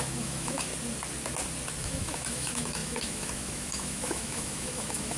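Homemade slime being squeezed and kneaded by hand in a plastic tub, giving irregular small clicks and sticky pops.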